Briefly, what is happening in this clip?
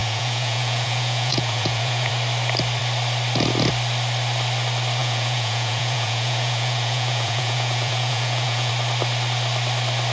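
Maxtor MaXLine Pro 500 hard drive finishing its spin-up.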